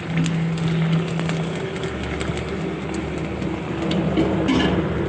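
Rice-flour and jaggery fritters deep-frying in hot oil in an iron wok: a steady sizzle full of small crackles and pops, with a sharper knock about four and a half seconds in.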